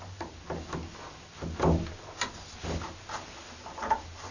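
Short clicks and knocks of PEX pipe and brass barb fittings being handled and pushed together by hand, the loudest knock just under two seconds in, over a faint low hum.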